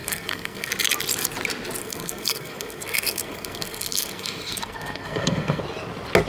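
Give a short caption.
Boiled duck eggs being peeled by hand in a steel bowl of water: shells crackling and small splashes of water, in irregular clicks.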